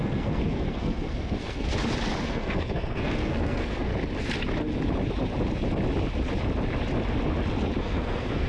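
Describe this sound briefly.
Wind buffeting the microphone of a camera on a mountain bike in motion: a loud, steady rumble.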